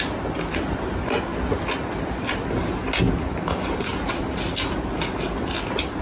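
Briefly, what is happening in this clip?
Close-miked eating sounds: scattered wet mouth clicks and smacks as butter naan with kadhai paneer is chewed.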